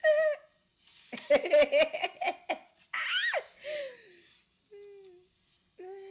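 A woman laughing hard in several bursts, with a quick run of laughs about two seconds in and a high rising squeal of laughter about three and a half seconds in.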